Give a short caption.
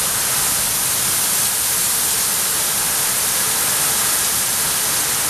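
Torrential rain pouring down in strong wind gusts: a steady, dense hiss with an uneven low rumble underneath.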